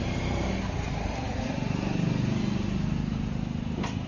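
An engine running steadily, with a faint voice in the middle and a sharp click about three and a half seconds in.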